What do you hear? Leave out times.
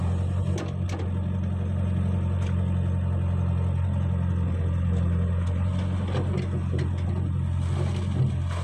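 Caterpillar E70B excavator's diesel engine running steadily under hydraulic load while the boom and bucket dig and lift wet mud. A few sharp knocks sound over it.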